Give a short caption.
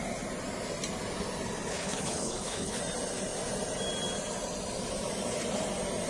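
Steady rush of street traffic.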